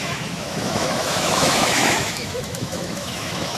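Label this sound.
waves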